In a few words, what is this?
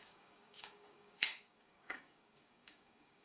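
milling machine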